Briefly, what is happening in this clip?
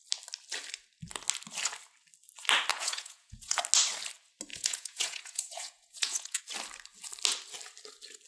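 Glossy slime mixed with lipstick and powder makeup being squeezed and kneaded by hand.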